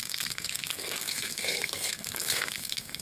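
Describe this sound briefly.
Bay leaves and cumin seeds sizzling with a dense crackle in hot oil and ghee, stirred with a metal spatula in a kadai: whole spices being tempered.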